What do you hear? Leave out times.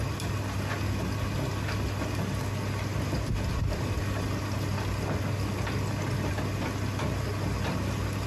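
Siemens front-loading washing machine filling with water and tumbling wet laundry in the drum: irregular splashes and knocks.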